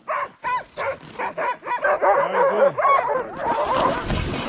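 A team of harnessed sled dogs yipping and barking excitedly, many quick overlapping yelps, eager to run. Near the end a steady rushing hiss of sled runners over snow takes over as the team sets off.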